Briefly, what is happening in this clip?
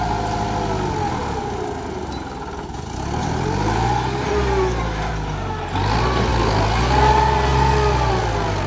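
Diesel engines running under load. First a dump truck tips its load of rocky soil, with a few sharp knocks.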